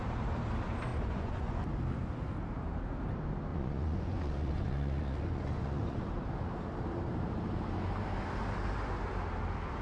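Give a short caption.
City street traffic noise, heard from a camera on a moving bicycle, under a steady low rumble.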